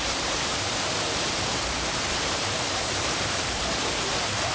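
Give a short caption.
Heavy rain pouring down in a torrential storm: a loud, steady rushing hiss with no let-up.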